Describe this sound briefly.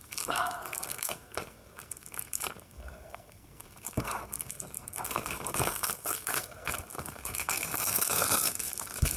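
Plastic wrapping on a DVD case being picked at, torn and crinkled off.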